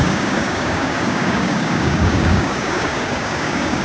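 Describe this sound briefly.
Tsunami surge water rushing and churning across flooded land, a steady, full wash of turbulent water.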